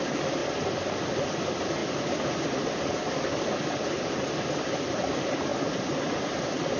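Small mountain stream splashing down over rocks in a steady rush of water, cutting off suddenly near the end.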